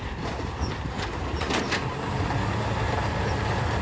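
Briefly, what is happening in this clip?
Automated side-loader garbage truck working: the diesel engine runs with sharp knocks and clanks from the lifting arm and cart, and the air brakes hiss.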